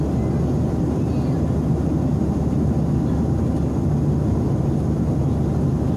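Steady low rumble of jet airliner cabin noise in cruise: engine and airflow noise heard from inside the cabin at a window seat.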